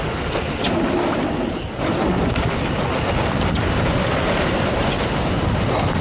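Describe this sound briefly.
Wind rushing over the camera microphone and tyres running over a dirt trail as a mountain bike descends at speed, with scattered sharp clicks and rattles throughout.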